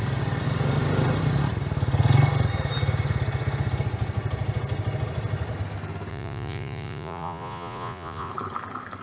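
A motor scooter's engine running and idling, loudest about two and a half seconds in, then slowly growing quieter.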